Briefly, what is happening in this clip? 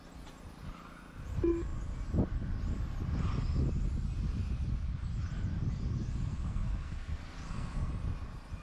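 1/10-scale front-wheel-drive touring cars racing around an asphalt RC track, with faint high motor whines rising and falling.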